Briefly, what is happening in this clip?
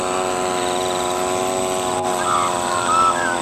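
Small electric quadcopter's four brushless motors and propellers buzzing as it hovers and drifts, the pitch wavering up and down as the motor speeds keep adjusting.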